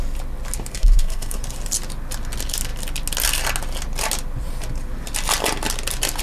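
A baseball card pack's wrapper crinkling and tearing as it is pulled open by hand, in a run of faint, quick crackly rustles, busiest in the middle. A soft low bump about a second in.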